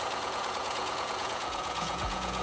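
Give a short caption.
Bernina activa computerized sewing machine stitching fabric in a fast, steady run.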